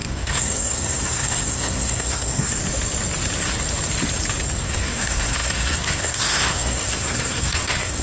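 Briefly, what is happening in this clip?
Forest ambience.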